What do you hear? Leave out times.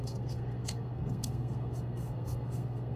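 Construction paper being folded and creased back by hand: a few faint crinkles and taps over a steady low hum.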